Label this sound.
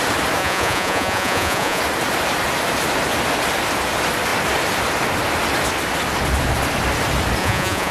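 rain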